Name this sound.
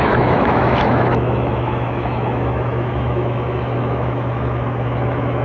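boat motor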